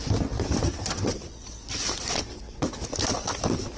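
Hands rummaging through a cardboard box of household goods: rustling with scattered light knocks and clunks as items are shifted and lifted out.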